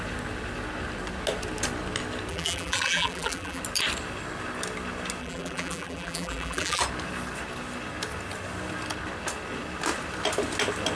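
Scattered sharp metallic clinks and clicks of tools and small metal parts being handled on an industrial sewing machine, over a low steady hum. The clinks are the loudest sounds, with a cluster about two and a half to three and a half seconds in and a few more near the end.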